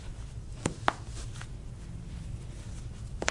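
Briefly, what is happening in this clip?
Hands handling a bare foot and a paper tissue, with several short sharp clicks.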